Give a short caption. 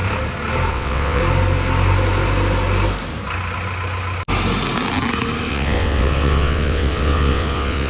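JCB 3DX backhoe loader's diesel engine running as the machine drives over dirt, its level rising and falling with the throttle.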